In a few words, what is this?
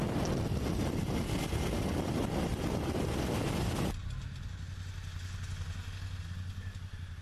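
motorcycle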